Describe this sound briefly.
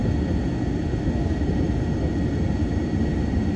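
Steady low rumble and hum inside a Bombardier ART light-metro car on the Yongin EverLine, with a faint steady whine above it, as the train runs into a station and stands at the platform.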